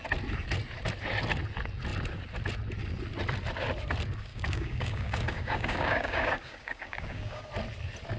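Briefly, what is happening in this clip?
Wind buffeting an action camera's microphone on a fast mountain-bike descent of a rough natural trail, a heavy constant rumble under a dense clatter of ticks and knocks from tyres, chain and frame over the ground.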